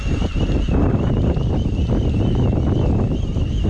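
Wind buffeting the microphone over the low, steady running of a boat's outboard motor at trolling speed, with a thin, wavering high whine over it.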